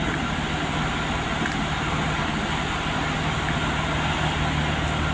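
Car engine idling steadily, heard from inside the cabin as an even low hum.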